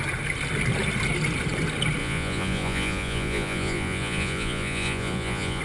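Steady trickling of running water, with small scattered clicks.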